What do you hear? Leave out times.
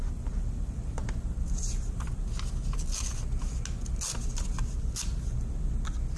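Sheet of paper being torn by hand into pieces and handled, heard as many short rips in clusters, over a steady low hum.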